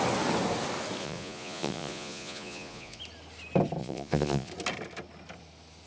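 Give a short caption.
Canoe hull sliding out through shoreline reeds and water plants into the water, a swelling rustle and scrape.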